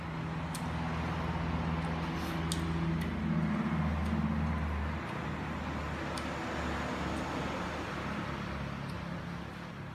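A motor vehicle's engine passing by: a low hum that builds to its loudest about four to five seconds in, then slowly fades away.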